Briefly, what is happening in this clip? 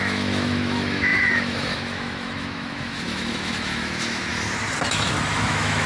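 A motor running steadily.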